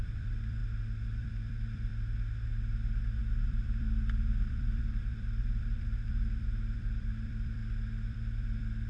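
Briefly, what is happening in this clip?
Cabin noise of a Saab 2000 climbing out after take-off, heard at the window beside the wing.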